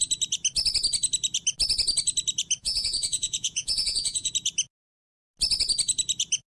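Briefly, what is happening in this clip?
Whistling duck (belibis) calls.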